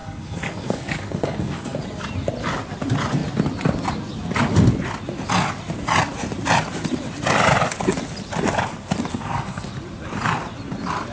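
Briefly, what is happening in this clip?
Horse cantering on sand footing.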